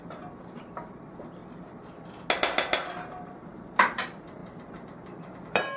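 Stainless steel cookware clattering: a pan and lid knocked and set down on the stovetop in a few short bursts of clinks and knocks, a second or so apart, one of them briefly ringing.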